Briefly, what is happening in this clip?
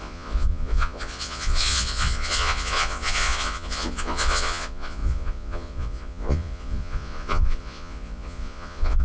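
A stack of trading cards being thumbed through by hand, the cards sliding and rustling against each other with light clicks and taps, including two longer spells of rustling.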